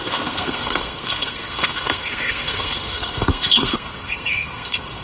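Outdoor ambience with a steady hiss, a few short bird chirps and scattered sharp clicks.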